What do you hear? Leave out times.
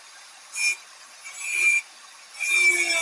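A tool working steel in four uneven strokes over a steady hiss, each stroke carrying a high ringing tone.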